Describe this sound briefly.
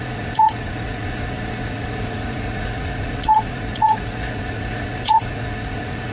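Yaesu FTDX10 transceiver's touchscreen keypad giving five short beeps at one mid pitch, each with a light tap, at uneven spacing as a frequency is keyed in digit by digit, over a faint steady hum.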